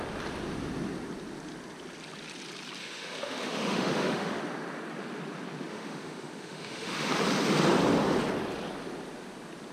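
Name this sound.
sea waves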